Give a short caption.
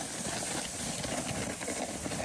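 A sled sliding fast down a snow trail: a steady, rough scraping rumble of the sled over packed snow.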